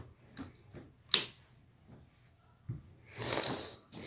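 A toddler moving about on a bare wooden floor: scattered soft knocks and clicks, one sharp click about one and a half seconds in, then a breathy huff lasting about half a second near the end.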